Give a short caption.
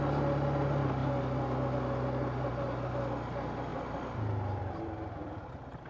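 Loncin XWolf 300 ATV's single-cylinder engine running steadily under way.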